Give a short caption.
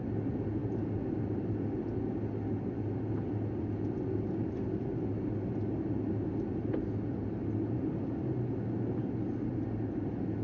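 Steady engine and tyre-on-road noise inside a pickup truck's cab while driving.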